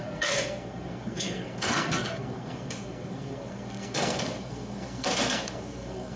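Metal tongs clinking and scraping against a stainless-steel mesh bowl and a griddle pan while pieces of marinated pork are moved across, in four short, irregularly spaced clatters.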